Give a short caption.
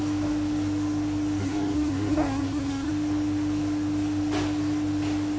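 A steady hum held at one pitch, unchanging throughout, with a few faint clicks and taps scattered through it.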